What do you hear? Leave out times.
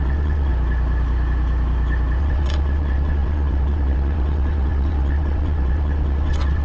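Semi truck's diesel engine idling close by, a loud, steady low drone.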